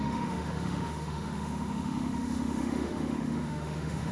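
Tiller-steered outboard motor running under throttle as a small jon boat pulls away, with a steady whine over the engine note that swells briefly around the middle.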